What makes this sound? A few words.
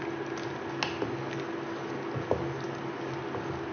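stirring pot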